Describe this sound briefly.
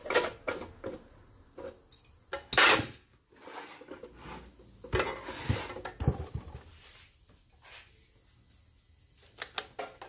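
Metal parts of a cut-off saw clinking and knocking as the arbor flange, abrasive wheel and arbor nut are fitted and tightened with an adjustable wrench. Scattered sharp clinks.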